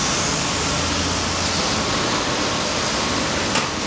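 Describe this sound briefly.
Steady wash of city traffic noise with a low engine hum, heard from high above the street.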